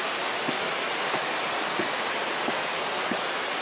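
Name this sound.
rushing water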